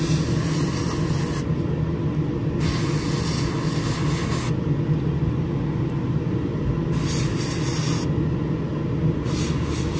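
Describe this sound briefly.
Spray booth fan running with a steady drone.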